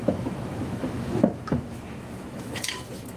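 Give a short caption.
Irregular metallic clinks, knocks and scrapes of hand tools and metal parts in a car's engine bay as an old alternator is worked loose.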